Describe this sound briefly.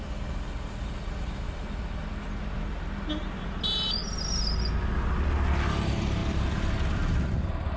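Steady engine and road rumble from a motor vehicle travelling along a paved highway.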